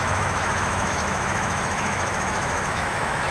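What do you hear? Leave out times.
Outdoor ambience.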